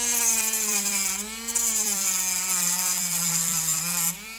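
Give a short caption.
Handheld rotary tool with a cut-off disc running and cutting into a small wooden lure section. The motor's whine drops in pitch as the disc bites.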